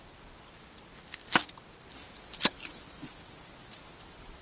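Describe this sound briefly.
Large cleaver cutting and chopping a fresh bamboo shoot on a wooden chopping block: sharp knocks of the blade on the wood, often in quick runs. Insects chirr steadily and high-pitched underneath.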